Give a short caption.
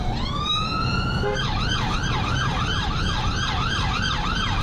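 Emergency vehicle siren heard from inside a car over low engine and road rumble.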